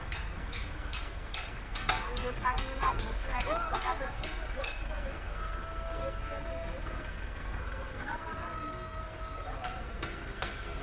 India, Karnataka, Bijapur, Upli Buruz, Jar manufacturing, muezzin
Karnataka, India, 8 March 2011, 18:40